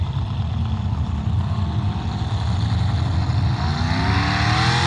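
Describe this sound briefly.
Big V8 engine of a lifted mud-bog pickup, running at a low, steady rumble.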